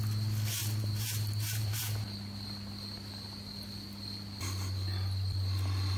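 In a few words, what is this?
cricket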